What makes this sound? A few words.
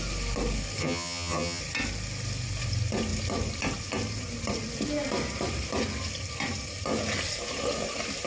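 stirring pot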